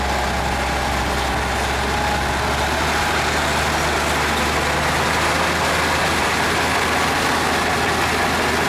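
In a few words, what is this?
bulldozer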